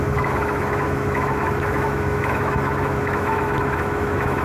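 Water bore drilling rig running steadily, a constant machine drone with a thin steady whine held at one pitch.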